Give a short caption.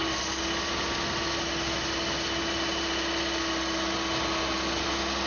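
Firewood processor running, a steady engine-driven machine hum with a constant whine.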